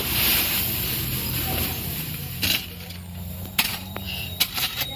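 A garden hoe chopping and scraping into soil mixed with rice husk, several separate strokes in the second half. Before that comes a rustling hiss of a woven sack being handled.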